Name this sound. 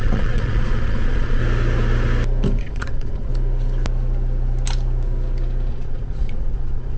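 mechanical hum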